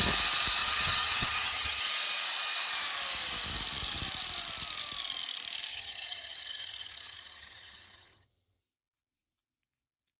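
Angle grinder with a diamond cutting disc working a slot into an aluminium shim, running loud with a high whine. Its pitch then slowly falls and the sound fades as it winds down, until it cuts off abruptly about eight seconds in.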